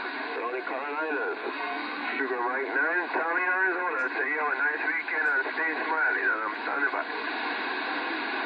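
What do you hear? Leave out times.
Radio receiver playing a weak, garbled distant voice through steady static hiss, thin and tinny with no low end. The voice comes through for the first two-thirds.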